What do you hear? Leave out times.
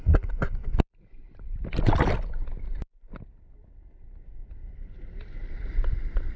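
Sea water sloshing and splashing against a GoPro held at the water surface, with louder surges as waves pass over it. The sound is broken by several abrupt cuts.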